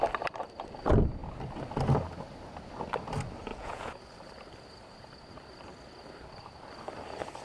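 Car door opened with a few clicks and slammed shut about a second in, followed by a couple of lighter knocks and then quieter footsteps on the roadside gravel.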